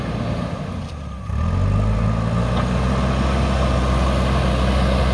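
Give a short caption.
JCB backhoe loader's diesel engine running steadily at working revs while the front loader bucket pushes soil.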